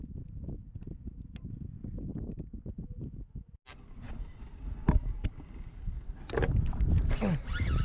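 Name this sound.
wind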